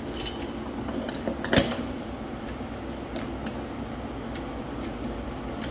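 Light clinks and taps of the coolant vacuum's suction hose and fittings being handled, with a sharper knock about one and a half seconds in and another near the end, over a steady low shop hum.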